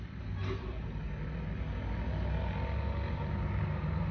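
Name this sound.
airplane engine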